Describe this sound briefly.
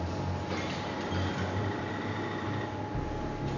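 Automatic vertical form-fill-seal packaging machine with an auger powder filler running.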